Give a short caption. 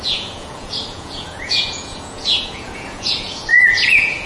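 Songbirds singing.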